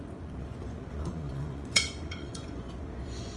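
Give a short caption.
Cutlery clinking against plates and bowls during a meal: a scattered run of short, sharp clinks.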